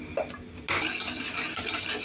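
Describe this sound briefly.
A small metal whisk stirring milk, cocoa and flour in a stainless steel pot, scraping round the pot in several spells with sharp metal-on-metal clinks against the rim and sides.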